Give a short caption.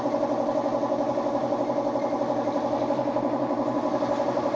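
Air compressor running with a steady mechanical drone that does not change.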